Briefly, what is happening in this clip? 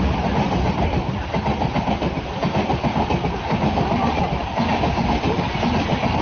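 Indian Railways express passenger coaches rushing past close by at speed. The wheels clatter over the rail joints over a steady heavy rumble.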